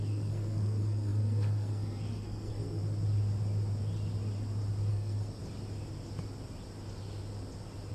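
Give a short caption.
Steady high-pitched insect chorus, with faint scattered chirps and a low rumble underneath that swells and fades.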